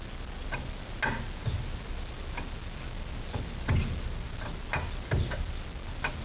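Scattered sharp clicks and light knocks, about nine at irregular spacing, the loudest about a second in.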